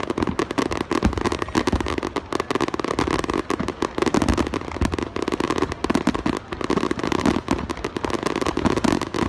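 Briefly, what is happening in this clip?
Aerial fireworks display.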